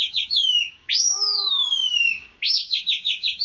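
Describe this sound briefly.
A pigeon flyer's loud trilled whistling, repeated about a dozen times, calling to a flock of pigeons circling overhead. Each phrase is a fast warbling trill that ends in a falling glide; some are a single long falling whistle.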